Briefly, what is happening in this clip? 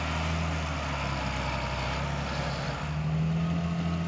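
John Deere 8200T tracked tractor's 8.1-litre inline six-cylinder diesel engine running under heavy load while ploughing through deep mud. Its pitch dips and recovers a few times.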